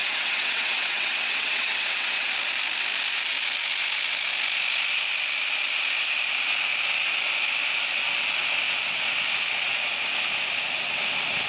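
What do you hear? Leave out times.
Mini tractor engine running steadily while its mounted boom sprayer hisses out spray, easing slightly as the tractor moves away.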